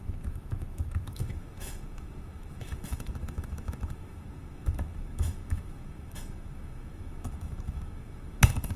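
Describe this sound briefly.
Computer keyboard being typed on, faint and irregular key clicks with a few louder single keystrokes, as a username is entered at a login prompt.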